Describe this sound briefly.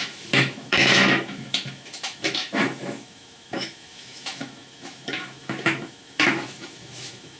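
Small metal compressor parts handled and set down on a wooden tabletop.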